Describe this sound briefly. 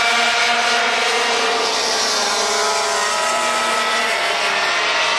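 Formula TKM racing kart two-stroke engines running on track, their pitch rising and falling repeatedly as they accelerate and lift off.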